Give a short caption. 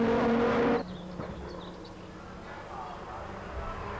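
BMW 635 CSi race car's straight-six engine at racing speed. Its pitch climbs through each gear and drops sharply at the shifts and going into bends, about half a dozen times.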